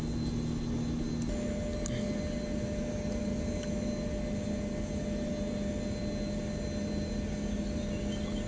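A steady machine drone: a low hum, joined about one and a half seconds in by a higher steady tone, over a continuous rushing noise.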